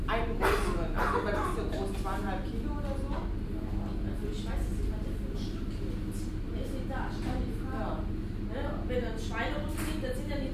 soundmap: köln/ nrw
brummen von kühlaggregaten, kundengespräch und kundenhusten, morgens
project: social ambiences/ listen to the people - in & outdoor nearfield recordings